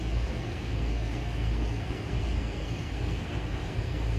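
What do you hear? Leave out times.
Steady outdoor background noise: a low rumble that rises and falls under an even hiss, with no distinct clicks or knocks.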